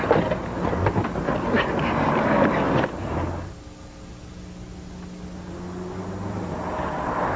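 Car on the move with a window open: rushing wind and road noise with rattles for about three seconds, then a quieter, steady engine hum that slowly builds. A sudden break comes at the very end.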